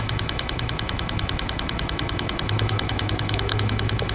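Steady, metronome-like clicking pulse at about ten clicks a second, the rhythmic beat laid under a Silva Method guided meditation to lead the listener into the alpha level, with a faint low hum underneath.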